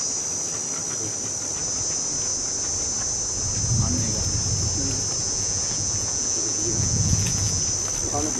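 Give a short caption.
Steady, high-pitched chorus of insects, crickets or cicadas, trilling without a break.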